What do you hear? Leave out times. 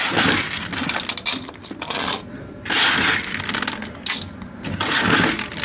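Dry cat kibble scooped from a plastic bucket and poured into plastic bowls.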